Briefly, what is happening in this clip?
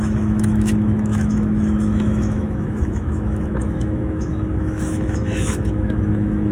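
Steady low hum of an idling engine or motor, with faint clicks and scrapes of a plastic fork in a foam takeout box and chewing.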